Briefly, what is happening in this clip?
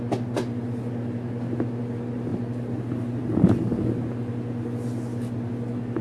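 Steady low electrical hum.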